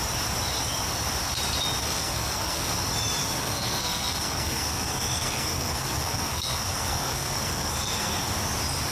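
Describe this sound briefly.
Steady high-pitched insect chorus droning without a break, with a few faint knocks from a burlap-wrapped wire tree cage being handled and set in place.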